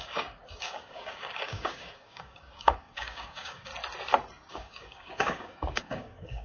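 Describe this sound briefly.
A cardboard trading-card box being opened and its foil packs handled: crackly rustling and crinkling with many sharp taps and clicks.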